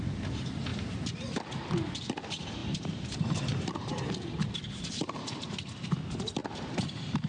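Tennis rally on an indoor hard court: rackets strike the ball back and forth in a string of sharp hits, over a steady background of arena crowd noise.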